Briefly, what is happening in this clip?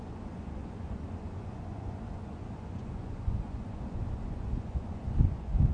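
Wind buffeting an outdoor camera microphone as a low rumble.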